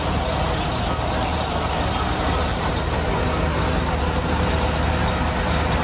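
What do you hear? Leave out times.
Steady noise of heavy street traffic close by, with the low hum of a large bus engine running alongside and a murmur of crowd voices.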